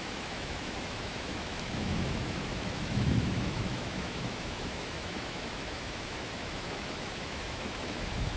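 Steady hiss of falling rain, with low rolling rumbles of thunder that swell to their loudest about three seconds in and rise again briefly near the end.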